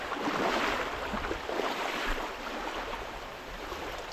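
Shallow seawater sloshing and lapping, with small splashes.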